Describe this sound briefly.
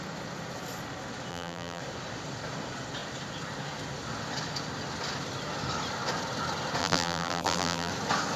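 Diesel-electric shunting locomotive running at low speed with a tank wagon coupled on, its engine and wheels growing steadily louder as it comes up and passes close by.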